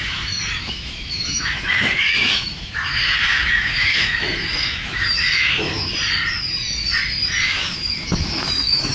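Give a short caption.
A large flock of young quail chicks peeping and chirping all at once, a dense, continuous high-pitched chorus of overlapping calls.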